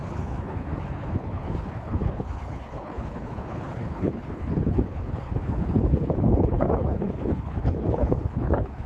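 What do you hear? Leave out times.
Wind buffeting the microphone in uneven gusts, over the rush of river water.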